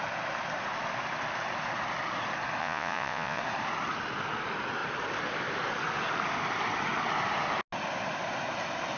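Creek water rushing steadily over a low bedrock ledge in a small cascade. The sound drops out for an instant about seven and a half seconds in.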